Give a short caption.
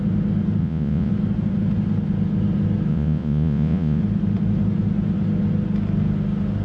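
An engine running steadily with a low hum.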